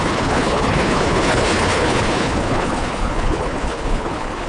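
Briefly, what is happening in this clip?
Ocean surf washing into a sinkhole in shoreline rock and churning.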